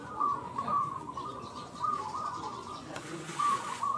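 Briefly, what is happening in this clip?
Caged zebra doves (perkutut) cooing, in repeated clusters of quick rolling notes from more than one bird, overlapping.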